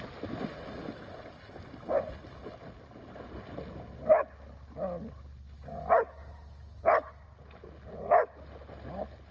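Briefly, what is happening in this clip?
A dog barking.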